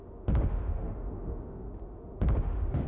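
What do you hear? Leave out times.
Aerial firework shells bursting: six sharp bangs at uneven intervals, each trailing off in a low rumble.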